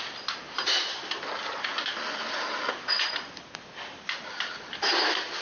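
Small plastic clicks and ticks, about two or three a second, unevenly spaced, with a couple of longer rustling bursts: the tail drive of a remote-controlled inflatable shark balloon swinging its tail.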